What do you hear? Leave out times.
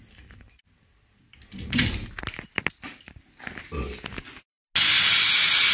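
Scattered clicks and knocks of tools being handled.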